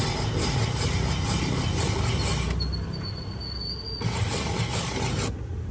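Rumbling, rushing noise of a moving vehicle, with a thin high squeal about two and a half seconds in that lasts a second and a half.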